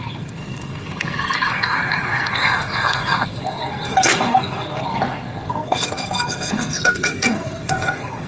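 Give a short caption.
Scattered clinks and knocks of metal cooking utensils being handled, with birds chirping in the background.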